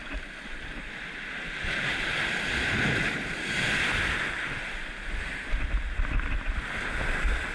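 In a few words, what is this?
ocean waves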